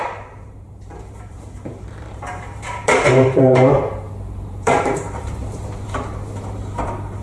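A few sharp metallic knocks and clicks, spaced a second or more apart: a long spirit level being set against and shifted along a door frame.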